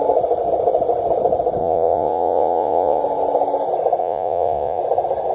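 A radio-controlled semi-truck driving over rough ground, with its drive running steadily and a faint whine that comes and goes. There is a short low rumble at the start.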